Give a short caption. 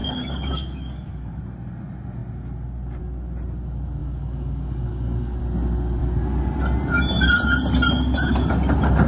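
Hitachi ZX130LCN-5 long-reach excavator tracking on concrete: diesel engine running, steel tracks clanking and squealing.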